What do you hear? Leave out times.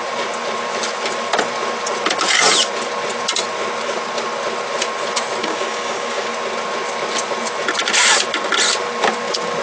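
Scattered clicks and knocks with three short bursts of scraping, from the last pieces of a model railroad layout being pulled off its wooden benchwork by hand. A steady hum runs underneath.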